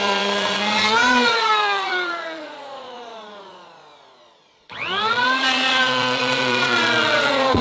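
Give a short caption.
Handheld electric power planer, its blades ground to a curve for backing out planks, making test passes on a wooden block. It runs with a steady whine, is switched off and spins down with falling pitch.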